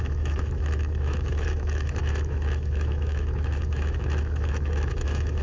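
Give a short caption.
Moving vehicle on a wet road in the rain: a steady, loud low rumble of wind and road noise with the engine running, unchanging throughout.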